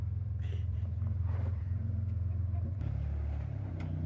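Lifted Toyota 4Runner's engine running at low revs as it crawls up a rock ledge, its note shifting about three seconds in. A few short clicks near the end.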